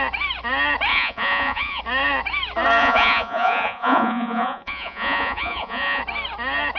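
Donkey braying: a fast run of rising-and-falling hee-haw calls, about two a second, with a stretch of longer, steadier calls in the middle before the quick calls resume.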